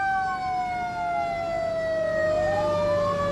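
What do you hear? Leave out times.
1968 Seagrave FWD fire truck's sirens wailing as the truck drives away, pitch and loudness sinking as it recedes.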